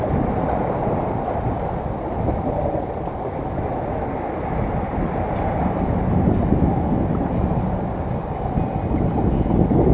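Steady wind noise on the microphone, with sea water lapping at the shore rocks.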